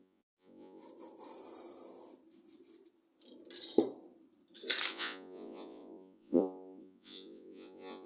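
Aerosol spray-paint can sprayed in short hissing bursts. The first, about one and a half seconds in, lasts under a second, and a quick run of about five short bursts comes near the end.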